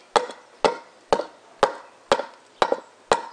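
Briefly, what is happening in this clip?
A hand-forged T-shaped axe with a wrought-iron body and steel bit chopping into the edge of a cleaved ash plank, hewing it to shape.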